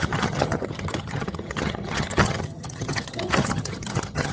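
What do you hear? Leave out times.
Rustling and crinkling as a padded quilted fabric bag is handled, over a faint steady hum.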